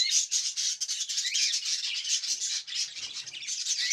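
Budgerigar chattering continuously, a rapid stream of high chirps with short warbled notes.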